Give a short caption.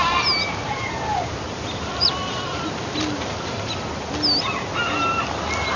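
Sheep bleating several times, each call wavering.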